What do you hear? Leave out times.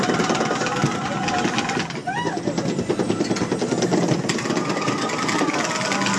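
Log flume chain lift clattering steadily as the ride log is pulled up the incline, with voices over it.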